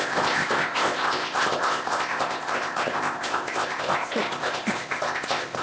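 Audience applauding: many hands clapping in a dense, steady crackle that breaks out suddenly.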